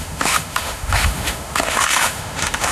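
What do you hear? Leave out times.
A metal spoon mashing and stirring a thick, crumbly cake mixture in a plastic bowl: irregular scraping and squishing strokes, some with a light clink of metal on the bowl.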